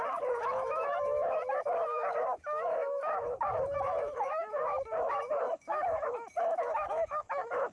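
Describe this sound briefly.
A pack of beagles baying together while running a rabbit's scent, many hound voices overlapping almost without a break.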